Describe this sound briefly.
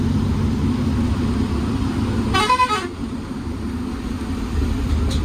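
Lorry's diesel engine droning steadily inside the cab while driving.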